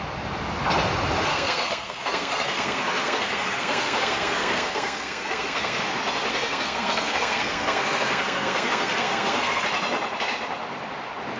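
JNR 583 series electric limited express train passing close by at speed. A low rumble swells into a loud rush of wheels on rail about half a second in, holds steadily as the cars go by, and eases near the end as the train moves away.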